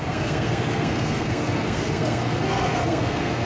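A steady low rumbling noise, with faint voices far off about two and a half seconds in.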